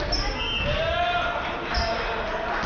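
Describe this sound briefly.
Sneakers squeaking and a volleyball bouncing on a hardwood gym floor, with people talking around the court, in an echoing gym.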